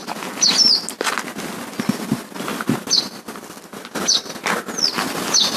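A small bird chirping outdoors: about half a dozen short, high chirps spaced irregularly, with a few sharp clicks and knocks in between.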